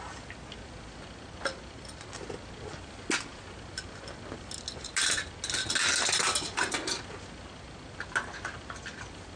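Small plastic toys clicking and clattering as a toddler handles them: scattered light taps, with a stretch of louder rattling clatter about halfway through.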